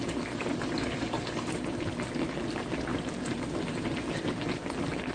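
Battered eggplant slices (beguni) deep-frying in hot oil: a steady sizzle with many fine crackles.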